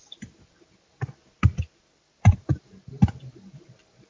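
Computer keyboard keys clicking faintly as a couple of words are typed: about ten irregular keystrokes, some in quick pairs.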